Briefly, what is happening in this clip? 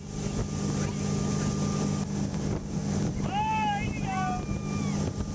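Tow boat's engine droning steadily at speed while pulling a water skier, with the rush of water and wind past the boat.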